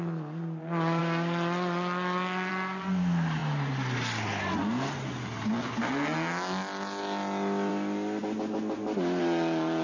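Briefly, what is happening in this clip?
Competition cars on a closed mountain road, engines revving hard, the note climbing and dropping again and again as they accelerate, shift and lift for the bends, with tyre noise as they slide through the corners.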